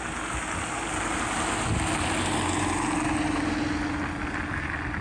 Sound effects > Vehicles
car sunny 12
car, engine, vehicle